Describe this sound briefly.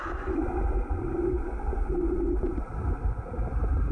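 Muffled underwater rumble and water noise, picked up through a submerged camera.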